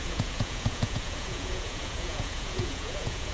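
Steady hiss of the recording's microphone background noise, with a few faint short clicks scattered through it.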